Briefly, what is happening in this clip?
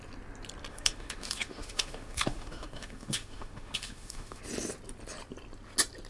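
People chewing and biting into crispy fried chicken, with irregular sharp crunches of the fried skin.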